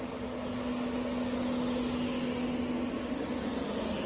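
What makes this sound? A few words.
electric locomotive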